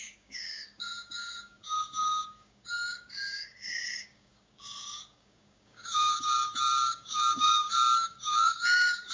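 Whistle Pop lollipop whistles tooting a simple tune in short, breathy notes at a few slightly different pitches. It starts with one whistle, then from about six seconds in two whistles toot together more quickly, and it ends on a longer held note.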